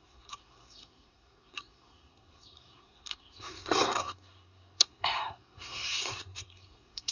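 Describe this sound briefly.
Close-up chewing of boiled egg.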